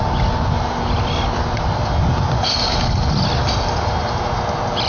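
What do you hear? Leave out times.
Outdoor ambience: scattered short bird chirps over a steady low hum.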